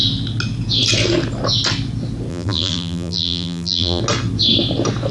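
A person slurping instant noodles: a quick run of short, hissy slurps, about two a second, with a few mouth clicks between them.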